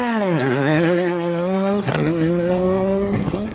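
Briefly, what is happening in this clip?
Rally cars on a sealed stage. The first is a Subaru WRX STI's turbocharged flat-four, idling steadily.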